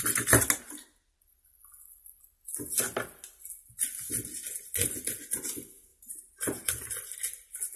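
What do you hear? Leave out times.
A knife blade scraping and slicing under a carp's scales, in quick repeated strokes grouped in runs with short pauses. The blade cuts through the scale pockets so the scales come away together in one sheet instead of flying off.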